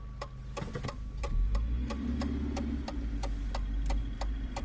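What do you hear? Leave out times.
Car engine running, heard from inside the cabin.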